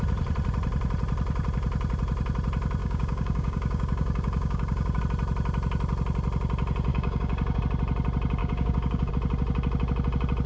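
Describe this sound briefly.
Two-stroke diesel engine of a Holder single-axle tractor running steadily throughout.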